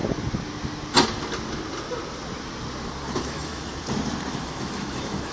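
Diesel engine of a 9-tonne mini excavator running steadily, with one sharp knock about a second in.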